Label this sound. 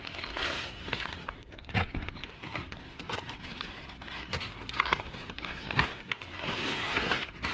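packaging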